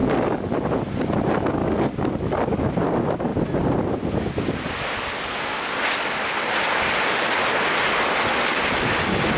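Wind buffeting the microphone in gusts, easing about halfway through to a steadier hiss.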